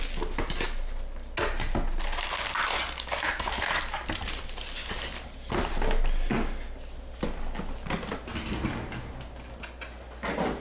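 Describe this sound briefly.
Foil-wrapped Panini Chronicles card packs crinkling and cardboard boxes being handled, with short tearing sounds and light knocks as packs are taken out and stacked.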